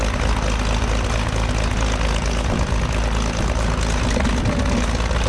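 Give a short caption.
Cessna 310's twin six-cylinder piston engines running steadily at idle with the aircraft standing still, a constant propeller and engine drone.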